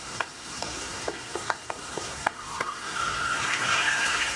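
A tomato, onion and pepper base frying in an aluminium pot, a steady sizzle with scattered sharp pops and crackles. About three seconds in, a high wavering tone rises and falls for under two seconds.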